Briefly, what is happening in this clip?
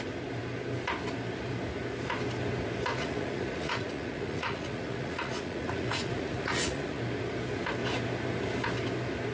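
Kitchen knife cutting king oyster mushroom stems on a cutting board.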